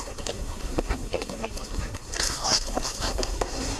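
Close-miked chewing and biting of food: a dense, irregular run of mouth clicks and smacks, thickest a little past halfway through.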